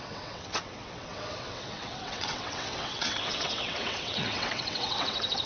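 A few sharp clicks in a quiet forest, then a songbird's rapid high trill, about ten notes a second and growing louder, starting about four seconds in.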